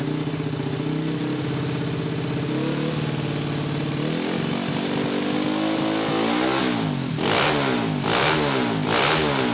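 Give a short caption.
Bored-up Honda Astrea Grand single-cylinder four-stroke engine (about 130cc) idling steadily.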